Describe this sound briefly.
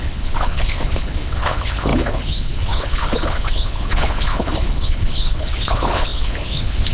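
Insects chirping in short, high, repeated calls, over an irregular scatter of rustles and snaps from tall grass being pushed through.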